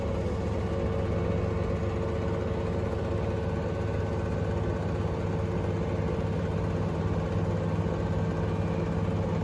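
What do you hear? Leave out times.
LG 7 kg front-loading washing machine on an interim spin with a slightly unbalanced load: a steady motor and drum hum.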